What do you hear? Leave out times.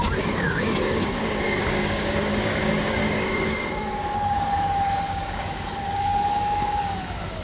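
Stand mixer motor running as it beats cheesecake batter, a steady low hum.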